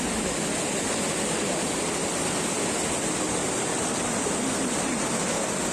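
Mountain river rushing over boulders in rapids: a steady, even rush of water.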